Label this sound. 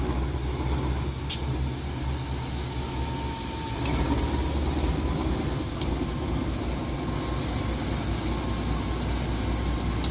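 diesel locomotive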